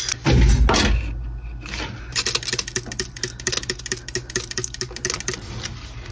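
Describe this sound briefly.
Hands handling a brass thermostatic expansion valve and its copper line fittings: irregular metallic clicks, taps and clinks, with an adjustable wrench knocking against the fittings.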